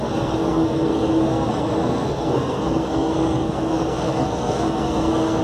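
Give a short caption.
Cabin noise of the Skylink automated people-mover train running: a steady rumble with a humming tone that comes and goes.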